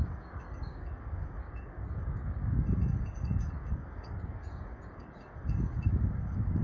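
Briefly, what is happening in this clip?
Light, scattered tinkling of chimes or small bells over gusts of wind buffeting the microphone.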